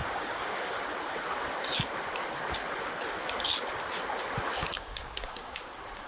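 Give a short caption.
Steady rush of flowing river water.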